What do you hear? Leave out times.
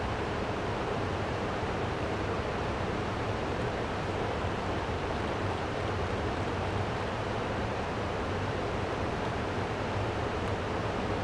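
Shallow river water rushing steadily over a sloping stone ledge, a continuous even rush.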